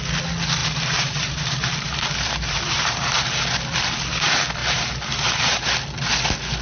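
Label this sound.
plastic bag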